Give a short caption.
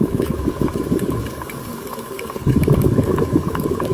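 Air bubbles heard underwater, bubbling in two long bursts.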